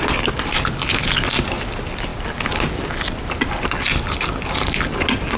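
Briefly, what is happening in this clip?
A person biting and chewing fried, sauce-coated chicken wings.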